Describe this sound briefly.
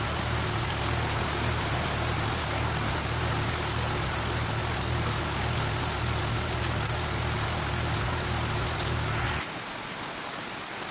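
Steady rain falling on a paved yard, an even hiss of drops.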